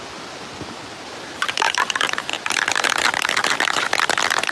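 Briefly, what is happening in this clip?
Cardboard sheets being handled, crumpled and pushed into place by hand.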